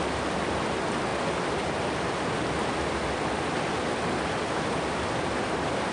玉門關, 種瓜坑溪, 埔里鎮成功里 - Stream
Stream
Zoom H2n MS+XY
Puli Township, Nantou County, Taiwan